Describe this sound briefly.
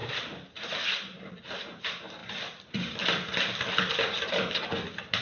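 Wooden spoon beating butter and sugar in a plastic mixing bowl by hand: repeated, irregular scraping strokes as the mixture is creamed.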